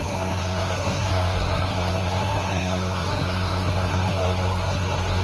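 Massey Ferguson 375 tractor's Perkins four-cylinder diesel running steadily under load, dragging a leveling plank through a flooded, puddled field.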